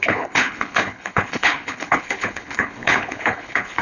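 Sharp hand slaps in an irregular run of about two or three a second.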